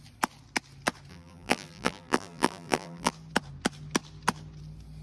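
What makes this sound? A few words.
hand float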